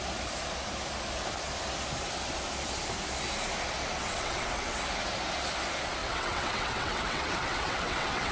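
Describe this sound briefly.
Steady rushing of a stream flowing beside a forest path.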